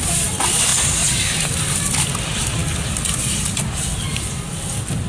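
Wet sand and cement clumps crushed by hand and crumbling into a basin of water: gritty crackles and soft wet patters, busiest in the first second or so.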